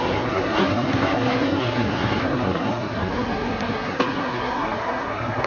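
Low, continuous rumble of a 17-storey tower block collapsing after its explosive demolition charges have fired, with a few faint cracks, easing slightly toward the end.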